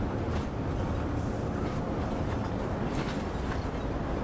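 Inside a bus on the move: steady engine and road rumble, with a few short clicks or rattles from the body.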